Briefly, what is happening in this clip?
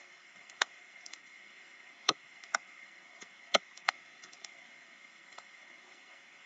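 Computer mouse clicking.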